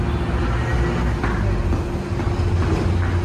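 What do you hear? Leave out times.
Wheel balancing machine spinning a Toyota Fortuner wheel to measure its imbalance.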